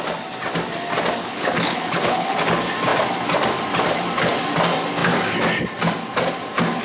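Treadmill running, its motor whine creeping up in pitch as the speed is stepped up, with a steady rhythm of footfalls on the moving belt.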